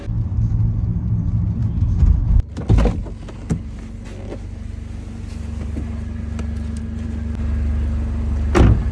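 A car engine idling with a steady low rumble, with a car door thumping shut about two and a half seconds in and again, loudest, near the end, after which the sound cuts off suddenly.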